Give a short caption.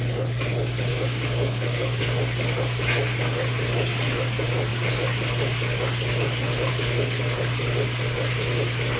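Electrolux top-load washing machine draining before its spin cycle: the drain pump hums steadily while water rushes out of the tub.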